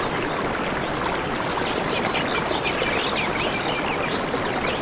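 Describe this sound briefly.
A river running steadily, with many birds chirping and singing over it throughout.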